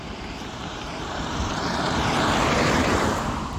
Sound effects > Vehicles
Car driving 6
car, tampere, engine, drive